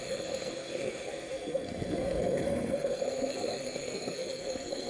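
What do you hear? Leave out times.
Muffled underwater noise picked up through a camera housing.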